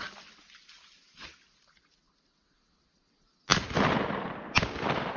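Two shotgun shots about a second apart, starting about three and a half seconds in, each followed by a long echoing tail.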